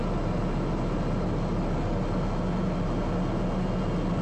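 Single-engine propeller aircraft's engine and propeller running steadily, heard from inside the cockpit as a loud, even drone with a low hum underneath, during the approach to land.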